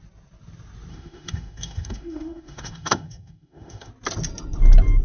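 Light metallic clicks and jingling inside a car cabin, growing busier near the end, with a dull low thump about a second before the end.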